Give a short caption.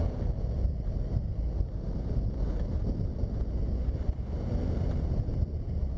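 Wind buffeting the microphone of a camera mounted outside a moving car, over the steady rumble of the car driving on a snow-covered road.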